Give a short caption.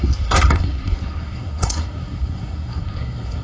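A few sharp metallic clicks and clinks.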